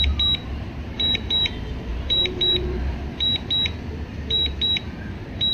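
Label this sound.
drone controller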